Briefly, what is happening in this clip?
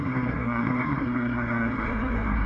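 KTM 1290 Super Duke's V-twin engine revving up hard and falling back again and again as the bike accelerates out of bends and slows into them, over steady wind rush.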